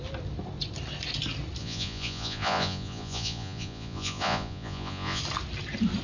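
Someone eating with a fork from a plastic container: the fork clicks sharply twice, less than two seconds apart, with faint chewing and small ticks in between.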